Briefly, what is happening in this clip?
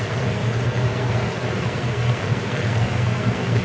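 A steady low motor hum that does not change.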